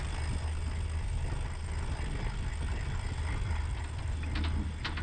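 Sailboat's inboard engine running steadily under way, with wind and water hiss over it. Near the end comes a quick run of clicks from a cockpit sheet winch being worked.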